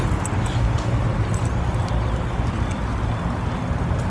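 Steady low outdoor rumble on a handheld phone's microphone, with a few faint scattered clicks.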